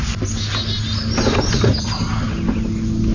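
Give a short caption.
Small birds chirping over a steady low hum, with a few light knocks.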